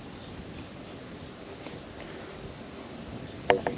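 Wind on the microphone, a steady low rush, with two short sharp clicks in quick succession near the end.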